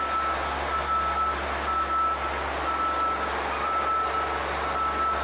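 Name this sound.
back-up alarm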